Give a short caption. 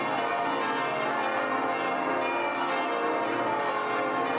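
Full peal of about twenty swinging church bells of the Stiftskirche Herrenberg, heard from inside the belfry close to the bells. Their strikes overlap into a steady, dense ringing with no pause.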